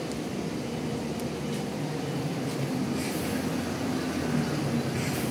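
A large bus's diesel engine running steadily, a low, even drone, with two short hisses about three seconds in and near the end.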